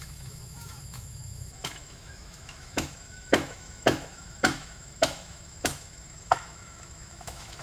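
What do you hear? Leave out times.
Bamboo being chopped with a blade.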